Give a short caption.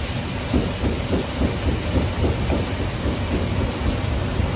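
Sauce boiling hard in an iron wok over a high-output gas wok burner.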